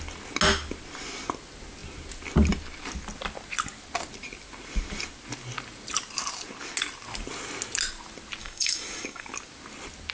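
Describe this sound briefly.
Close-miked mouth sounds of eating ice cream with crunchy chocolate topping and Kinder Bueno White wafer: many soft chewing, biting and crunching clicks throughout.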